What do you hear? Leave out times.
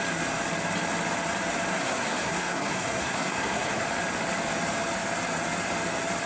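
Milling machine running steadily with a pilot drill cutting through the centre of a metal casting: an even motor hum with a faint steady whine.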